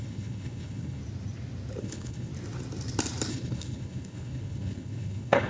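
Seasoning being shaken from a plastic spice shaker over a raw chicken in a glass baking dish: a few light, brief rattles and clicks over a steady low room hum.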